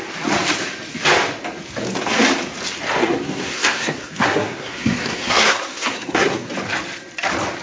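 Shovels scraping and turning wet concrete mixed with gravel on a concrete floor, in repeated gritty strokes about one or two a second.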